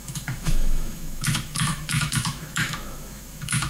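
Computer keyboard keys pressed in several short, quick runs of clicks as a value is typed in, with a brief low bump about three-quarters of a second in.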